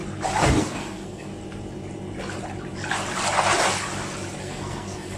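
Swimming-pool water splashing and sloshing as people move through it and climb the ladder out, with two louder splashes: about half a second in and again around two and a half to three and a half seconds in.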